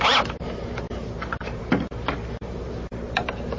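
Cordless drill driving a screw into aluminum boat rub rail: two short bursts of the motor right at the start, each rising and falling in pitch. After that there are only a few faint clicks.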